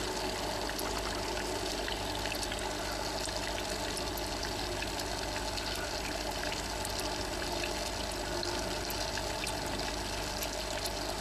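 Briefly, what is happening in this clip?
Steady trickle of running water with a low hum underneath, and a few faint clicks scattered through it.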